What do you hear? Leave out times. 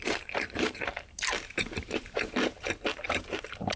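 Close-miked mouth chewing of crunchy food.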